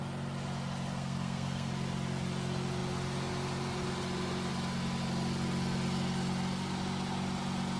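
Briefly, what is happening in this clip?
Garden tractor engine running steadily at a constant speed while it pushes snow with a front V-plow.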